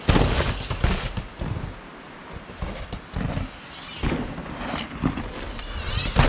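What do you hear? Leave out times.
Downhill mountain bikes riding past one after another on a rocky, gravelly trail: tyres crunching and scrabbling over stones with a rush of air as each rider goes by, several times.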